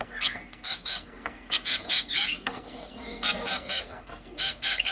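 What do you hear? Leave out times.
Baby parrot chicks (sun conures and cockatiels) begging loudly while being hand-fed formula.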